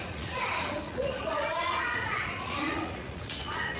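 Children's voices at play, with indistinct chatter and no clear words.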